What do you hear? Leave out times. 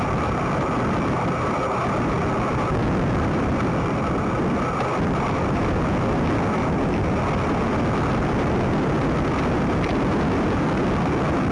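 Loud, steady wind rumble on the microphone of a camera riding on a moving road bicycle, with a faint hum of tyres on the road.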